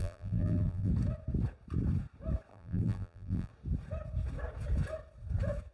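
Footsteps walking across a concrete shop floor, about two heavy, low thumps a second, with bumps from a camera being carried along.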